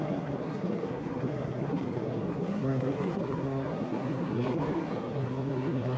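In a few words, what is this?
outboard motor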